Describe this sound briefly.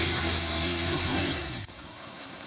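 Off-road motorcycle engine revving hard through mud, its pitch climbing, holding.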